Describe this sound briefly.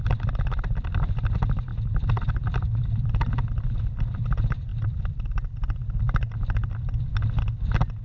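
Vehicle driving on a dirt forest road, heard from inside the cabin: a steady low rumble of engine and tyres, with frequent small knocks and rattles as it rolls over the rough surface.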